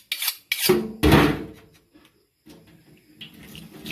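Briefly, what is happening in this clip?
Tap water running into a sink.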